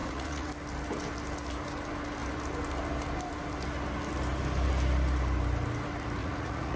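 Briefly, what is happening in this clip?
Pork, potato slices and okra sizzling steadily in oil in a frying pan, over a steady low hum.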